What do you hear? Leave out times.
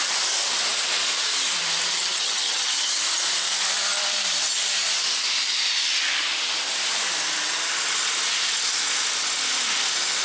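Street traffic passing close by: cars driving through one after another, their engines rising and falling in pitch as they pass and pull away, over a steady hiss of tyres on asphalt.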